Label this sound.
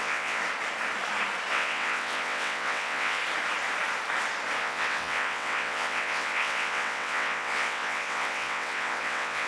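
applause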